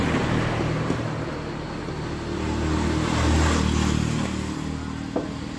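Engines of motorcycles passing on the street, the drone swelling to its loudest about three and a half seconds in.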